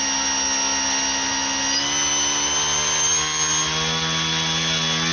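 Brushless electric motor spinning the RC plane's propeller at low throttle, a steady whine. About one and a half seconds in, its pitch rises over a couple of seconds and then holds higher as the throttle is eased up and the current draw climbs.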